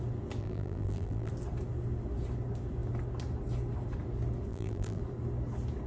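Electrical tape being peeled off the roll and wound around a cable and nylon pull cord by gloved hands: faint, scattered small crackles and clicks over a steady low hum.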